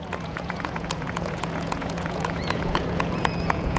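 Scattered hand clapping from an audience, irregular sharp claps that grow slightly louder, with a few brief voices among them.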